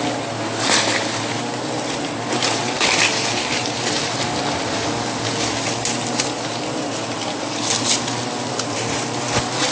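Swarm of wild honeybees around an exposed comb, a steady buzzing hum with a slightly wavering pitch. A few sharp clicks break in now and then.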